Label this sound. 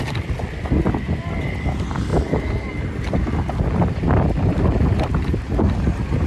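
wind noise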